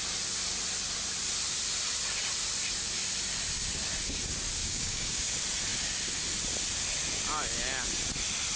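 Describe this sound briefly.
Water spraying hard from a pressure-washer wand onto a marble statue: a steady hiss with a low hum underneath.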